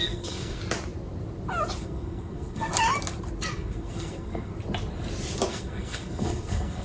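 Domestic cat meowing quietly a few times in short calls, the clearest about two and three seconds in, one dropping in pitch.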